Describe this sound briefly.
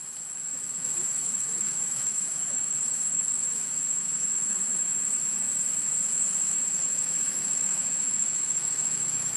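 Insects droning steadily in a chorus, one continuous shrill high-pitched note over a faint hiss.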